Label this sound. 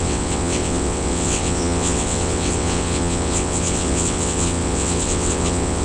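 pencil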